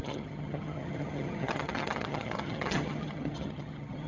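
Fireworks going off over a continuous low rumble: a quick run of crackling pops about two seconds in, then a single sharp bang.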